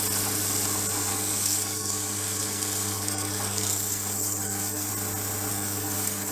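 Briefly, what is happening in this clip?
Drill press motor running steadily with a low hum, spinning a small steel part held in its chuck.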